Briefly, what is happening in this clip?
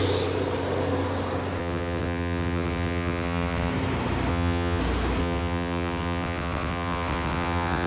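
Heavy diesel trucks and other traffic passing on a hill road: a Hino dump truck, a bus and motorcycles. The engine notes rise and fall as the vehicles come and go.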